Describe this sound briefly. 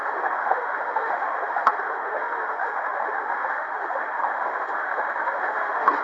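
Shallow river water rushing steadily over and around a concrete sill, with four brief, higher-pitched sounds over it.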